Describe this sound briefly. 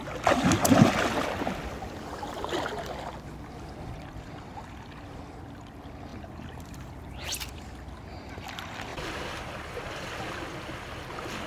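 Shallow river water flowing steadily.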